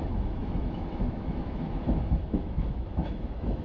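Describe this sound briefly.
Passenger railway coach rolling through a station during a shunting move, heard from inside the car.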